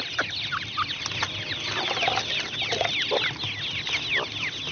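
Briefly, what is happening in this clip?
A brood of grey francolin chicks peeping continuously, many short falling peeps overlapping.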